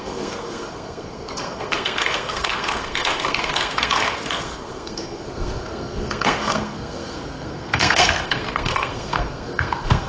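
Typing on a computer keyboard. A quick run of keystrokes starts about one and a half seconds in, followed by a few harder, louder strikes and scattered taps near the end.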